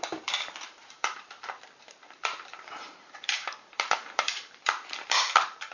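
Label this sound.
toy figure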